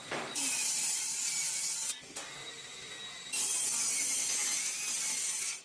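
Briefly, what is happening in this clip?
Power saws with circular blades, a mitre saw and a table saw, cutting parquet boards.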